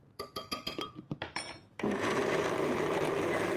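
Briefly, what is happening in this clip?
Electric countertop blender running steadily as it purées a green chutney.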